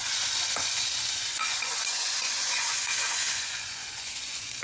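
Hot sesame-oil tempering of mustard seeds, red chillies, onion and curry leaves sizzling where it has just been poured onto cooked millet and spinach rice in an aluminium pressure cooker. It opens with a sharp click, and the hiss fades over about four seconds, with a few sharp clicks in the first half.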